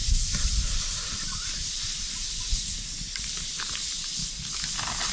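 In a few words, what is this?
hiss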